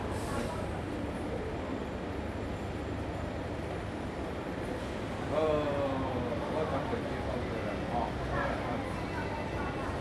Ln., Yingshi Rd., Banqiao Dist. - Coffee shop
In the Coffee shop, Sound of an ambulance, Sound from the construction site
Zoom H2n MS+ XY
New Taipei City, Taiwan, 21 August 2015